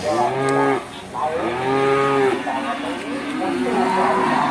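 Cattle mooing: two loud moos one after the other, then a third, longer and quieter moo that falls in pitch at its end.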